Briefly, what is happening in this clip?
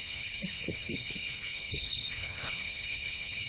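Night chorus of crickets and other insects: a steady shrill trilling in several layered pitches.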